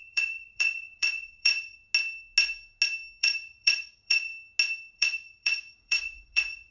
Sound effects > Other
Glass applause 32
applause, cling, clinging, FR-AV2, glass, individual, indoor, NT5, person, Rode, single, solo-crowd, stemware, Tascam, wine-glass